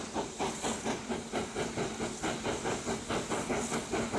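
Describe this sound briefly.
BR Standard Class 9F 2-10-0 steam locomotive starting a train, with a steady hiss of steam.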